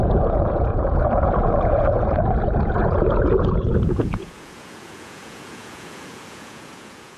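Rushing stream water heard underwater: a loud, muffled rumble with little treble. About four seconds in, it gives way suddenly to the much softer, even hiss of a waterfall, which fades out near the end.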